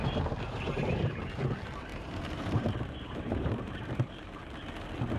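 Wind buffeting the microphone in uneven gusts over the low, steady rumble of a vehicle.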